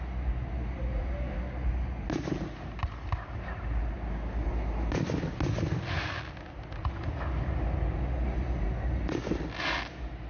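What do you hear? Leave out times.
Aerial fireworks shells going off in a display.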